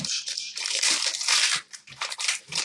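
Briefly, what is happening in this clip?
Plastic wrap and a card pack's wrapper crinkling and tearing as a hockey card box and its pack are opened by hand. There are many short crackles.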